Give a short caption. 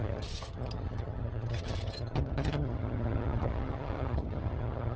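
Heavy rotator tow truck's diesel engine idling steadily.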